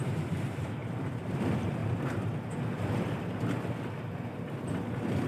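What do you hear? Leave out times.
Steady engine and road noise of a car driving, heard from inside the cabin, with wind buffeting the microphone at the open side window.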